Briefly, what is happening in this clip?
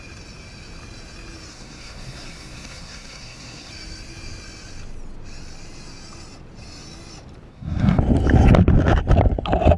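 RC scale crawler driving through a shallow rocky stream. A faint steady motor whine comes first.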